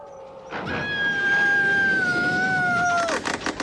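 A woman's long, drawn-out cry of "No!", held for about two and a half seconds and sinking slightly in pitch, over a rushing wind-like noise. A thinner steady whistling tone runs before it.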